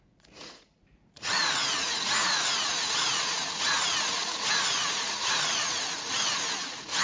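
Corded electric drill with a small bit drilling into the stripped Torx pivot screw of a balisong, drilling out the screw head. It starts about one and a half seconds in and runs on, with a whine that sweeps down in pitch again and again, about every two-thirds of a second.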